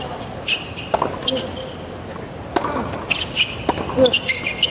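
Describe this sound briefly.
Two tennis rallies on a hard court: a run of sharp racket strikes on the ball, each rally ending in a burst of crowd cheering and applause with shouts.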